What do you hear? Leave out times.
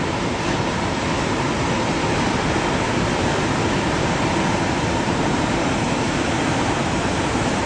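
Ocean surf breaking and washing as whitewash.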